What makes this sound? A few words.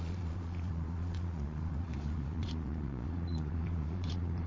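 rumble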